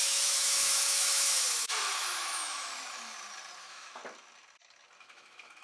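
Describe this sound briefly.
Electric angle grinder running up and grinding on a cut steel bracket piece to clean it up, a dense grinding noise over a steady motor whine.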